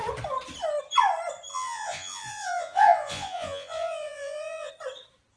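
Dog whining in a run of short, high cries that each fall in pitch, then one longer whine that stops about five seconds in.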